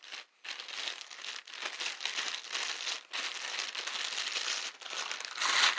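Thin clear plastic bag crinkling and rustling on and off as a tripod inside it is handled and unwrapped, loudest near the end.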